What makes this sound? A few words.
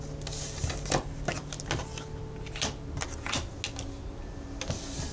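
clicks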